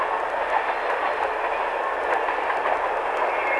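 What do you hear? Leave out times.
Freight train hauled by three EMD SD45-2 diesel locomotives running past at a distance: a steady, even wash of locomotive engines and wheels on the rails, with no horn.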